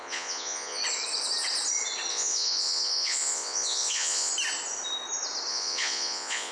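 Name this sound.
woodpecker chick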